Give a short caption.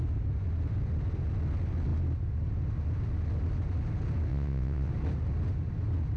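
Steady low rumble inside a Boeing 787 cockpit as the airliner rolls down the runway on its takeoff run: engine and runway noise heard from the flight deck.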